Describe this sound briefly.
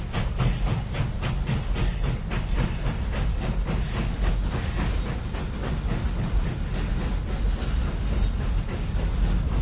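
Nevada Northern 81, a Baldwin 2-8-0 steam locomotive, working hard with a train.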